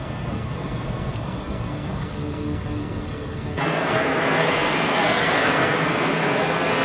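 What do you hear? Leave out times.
CNC metal cutting: indexable milling cutters and a lathe boring tool machining steel, a loud steady hiss with a faint steady whine. The sound changes abruptly several times.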